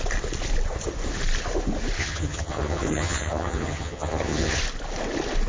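Wind rumbling on the microphone, with irregular sloshing of water as someone wades through a shallow flooded field.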